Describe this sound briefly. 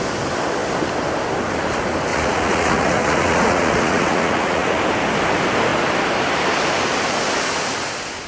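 Atlantic Ocean surf breaking on a sandy beach.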